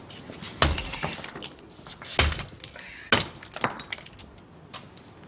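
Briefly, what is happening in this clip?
Concrete-block wall being smashed with a long-handled tool.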